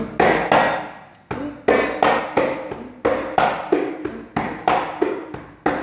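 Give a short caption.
Conga (tumbadora) played with bare hands.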